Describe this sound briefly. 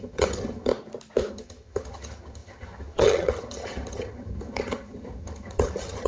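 Hands handling a foam RC model half-wing and its parts: scattered light clicks, taps and rustling.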